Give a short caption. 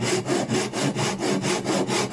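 Hand saw cutting through a small block of walnut: a couple of starting strokes, a short pause.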